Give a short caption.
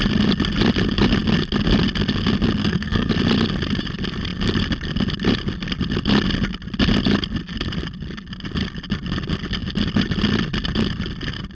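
Continuous rumble and rattle of a bicycle rolling over a rough dirt road, picked up by a camera mounted on the bike, with wind buffeting the microphone and frequent small knocks from the frame and tyres.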